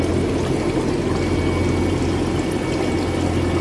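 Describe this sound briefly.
Steady rush of running water in a fish-rearing tank, over a low steady hum.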